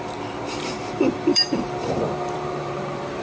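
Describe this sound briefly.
A few sharp clinks of dishes and cutlery over a steady hum.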